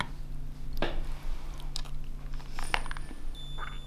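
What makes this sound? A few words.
spoon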